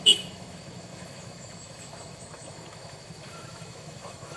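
A short sharp blip just after the start, then the faint, steady low run of a loaded Mitsubishi truck's diesel engine on a slippery muddy climb.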